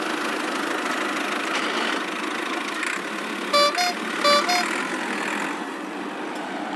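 Battery-operated toy tractor driving itself across the floor with a steady noisy motor sound, and a two-note horn beep sounding twice about three and a half seconds in.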